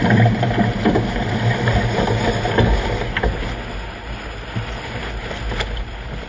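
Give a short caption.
Sigma 33 racing yacht sailing hard upwind, heeled over: water rushing and splashing along the hull with wind buffeting the microphone, and frequent short thuds and knocks as the boat slams into waves.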